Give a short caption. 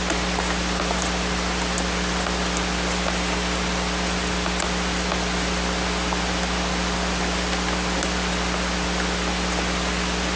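Scattered small clicks and taps as the rear cabinet of a Panasonic Toughbook CF-19 is pressed onto the laptop's underside.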